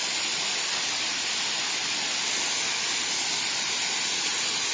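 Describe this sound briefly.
The Cascada Spumoasă waterfall pouring down rock ledges: a steady, even rush of falling water.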